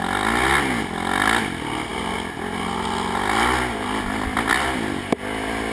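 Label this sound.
ATV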